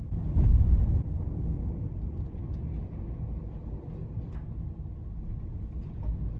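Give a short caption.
Ferry's hull banging into the waves in rough seas.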